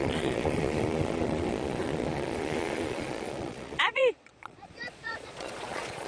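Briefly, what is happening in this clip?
Ocean surf washing up the shore and over wet sand.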